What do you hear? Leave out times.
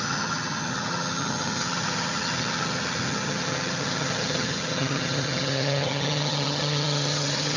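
Engine of a tractor-pulling machine running hard through a pull.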